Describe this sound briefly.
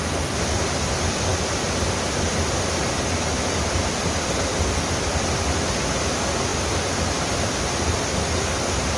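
Wide, low waterfall spilling over a rock ledge into a pool: a steady, unbroken rush of falling water.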